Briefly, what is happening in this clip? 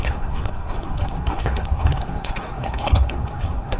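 A new spark plug being screwed in by hand into a lawn mower engine's cylinder head: irregular small metallic clicks and ticks as the fingers turn and the threads catch.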